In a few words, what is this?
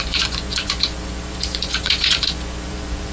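keyboard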